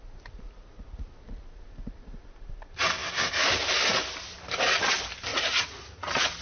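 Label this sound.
shovel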